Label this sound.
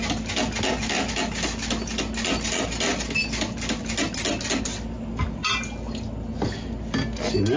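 spray bottle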